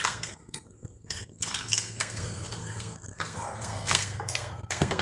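Plastic housing of a Bosch electric drill being pried apart with a homemade opening tool: a quick run of clicks and knocks, then scraping with a few sharp cracks as the housing halves separate.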